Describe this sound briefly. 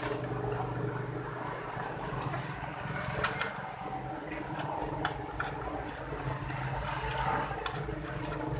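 Small scattered clicks and light knocks from hands handling the amplifier's front control panel and its knobs, over a faint steady low hum.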